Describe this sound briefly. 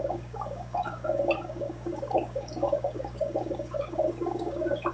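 Aquarium water bubbling and gurgling continuously, with small scattered pops, over a low steady hum.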